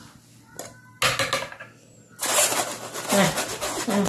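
A wire whisk clinks once against a metal mesh sieve about a second in, with a short ring. Then it scrapes steadily, rubbing crepe batter through the sieve's mesh.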